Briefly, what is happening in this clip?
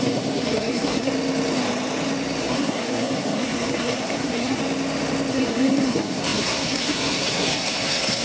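Blaw-Knox PF-4410 asphalt paver's diesel engine running steadily at idle with a low hum.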